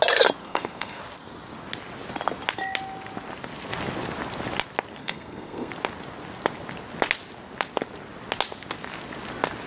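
Wood campfire crackling, with sharp pops and snaps at irregular intervals. About half a second in, a short run of metal clinks as a lid is set on a metal pot.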